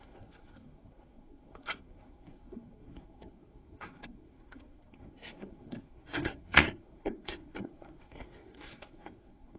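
Irregular small clicks and knocks of metal and plastic parts as a paper-roll unit is worked into an Epson 1500W printer's sheet-metal chassis, catching on a bent piece of metal that blocks it. A louder knock comes a little past halfway.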